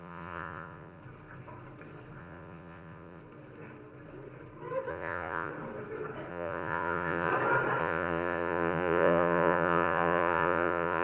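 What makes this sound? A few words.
audience laughter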